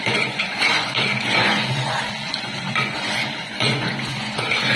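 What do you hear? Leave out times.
Metal spoon stirring and scraping chicken livers in a heavy black pot, with repeated sharp clinks against the pot over the sizzle of cooking oil and a low steady hum. The sound drops out briefly a few times at edit cuts.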